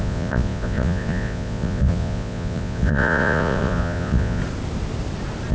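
Football match ambience: distant voices, with a few sharp thumps spread a second or so apart.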